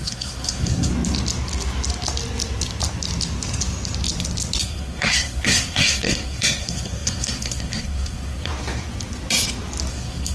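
Steel spoon scraping and pressing crumbly kalakand mixture across a greased stainless steel plate, with a quick run of sharp clicks of the spoon against the plate about halfway through and one more click near the end.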